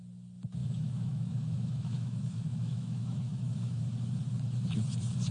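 Steady low rumble of a large hall's ambience picked up through open microphones, coming in suddenly about half a second in, with a few faint taps and rustles near the end.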